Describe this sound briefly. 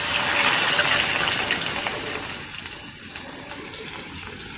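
Onion paste sizzling as it is tipped into hot oil in a metal kadai.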